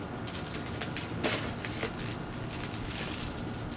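A printed cardboard product box being handled and opened, with the packaging rustling and crackling and a louder rustle about one and a half seconds in.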